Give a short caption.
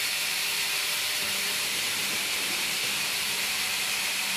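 Fimaksan band sawmill line running: the Fi.100 band saw, log conveyors and hydraulic log carriage.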